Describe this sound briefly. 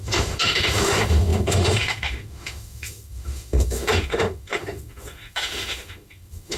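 A multi-shaft loom being worked for plain weave.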